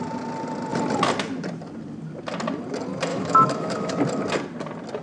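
Domestic sewing machine topstitching through layers of denim. It runs steadily, slows to a stop a little over a second in, then stitches again for about two seconds with some light clicks.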